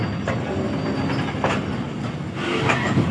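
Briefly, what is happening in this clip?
Freight wagons of a container train rolling past at close range: a continuous rumble of steel wheels on rail, with scattered clacks as the wheels cross rail joints.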